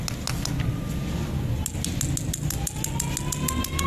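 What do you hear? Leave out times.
Crinkly plastic wrapper of a chocolate lollipop being peeled off by hand: scattered crackles and sharp clicks.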